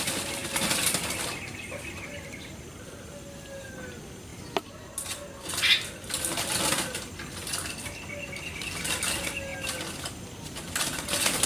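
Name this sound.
dove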